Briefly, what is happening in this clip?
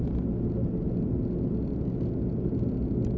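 Car engine and road noise heard from inside the cabin while driving, steady throughout, with the engine note shifting as the car changes speed.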